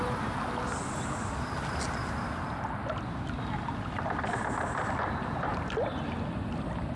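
Reservoir water lapping gently at the shore and against a small moored boat, with a cluster of small splashes and ticks around the middle.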